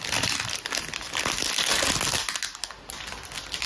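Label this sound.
plastic bag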